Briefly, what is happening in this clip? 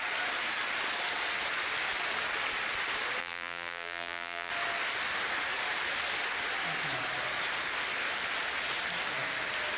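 Sustained applause from a large crowd, steady and even throughout.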